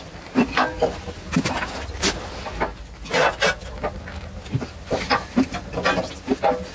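Irregular knocks and clicks of firewood being laid in a newly lit steel sauna stove and its cast-iron firebox door being swung shut, a few of the knocks with a short metallic ring.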